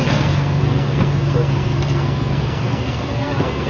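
Street traffic noise with a steady low engine hum that fades out about three seconds in.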